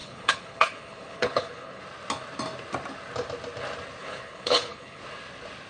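Metal spatula scraping and clicking against a wok while stir-frying okra, over a faint steady frying hiss. The strikes come irregularly, the loudest about four seconds in, and die away near the end.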